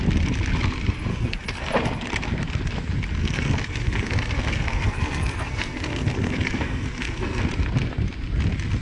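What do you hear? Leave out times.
Mountain bike riding along a dirt trail: steady rumble of tyres and wind on the microphone, with occasional clattering knocks from the bike over rough ground.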